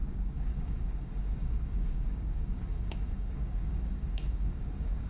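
Steady low background hum with two faint, sharp clicks a little over a second apart, past the middle.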